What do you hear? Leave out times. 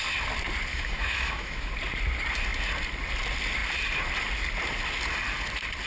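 Epic V10 Sport surf ski being paddled through choppy sea: water splashing at the bow and repeated paddle strokes swishing through the water, over a low rumble.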